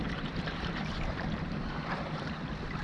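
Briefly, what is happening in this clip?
Wind rushing over the microphone, with waves washing around the boat.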